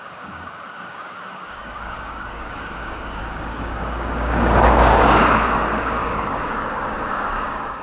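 Emergency vehicle siren wailing over a low vehicle rumble, growing louder to a peak about four and a half seconds in and then easing off before cutting out suddenly near the end.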